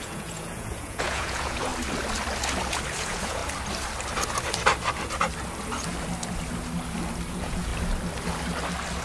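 A Chesapeake Bay retriever panting close to the microphone, with small waves lapping at the shoreline.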